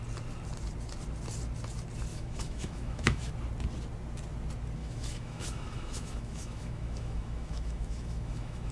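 A stack of 2019 Bowman baseball cards being flipped through by hand, the slick cards sliding and ticking against each other in quick, irregular clicks, with one sharper click about three seconds in. A steady low hum runs underneath.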